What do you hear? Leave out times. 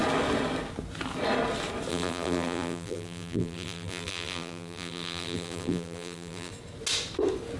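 A spatula scraping and folding thick chocolate sponge batter in a mixing bowl.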